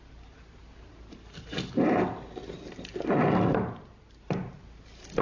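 Painted cast-iron bench vise parts being handled on a hard surface: two scraping slides of metal over the surface, then three sharp knocks as a part is set down.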